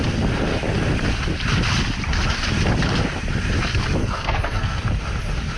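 Mountain bike descending a rough dirt-and-rock trail: wind buffeting the helmet camera's microphone over the rolling of knobby tyres on dirt, with frequent small knocks and chatter as the bike runs over stones.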